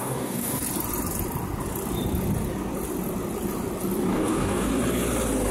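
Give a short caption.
City street ambience with passing car traffic.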